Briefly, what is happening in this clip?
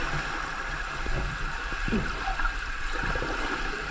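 Muffled underwater sound of a waterfall's plunge pool: a steady low rush of falling water heard below the surface, with faint gurgles and scattered small clicks.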